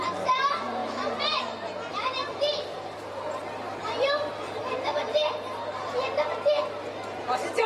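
Young voices talking and calling out over one another, some high-pitched, with a steady low hum underneath.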